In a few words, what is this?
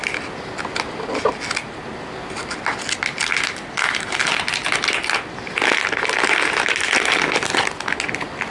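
plastic bag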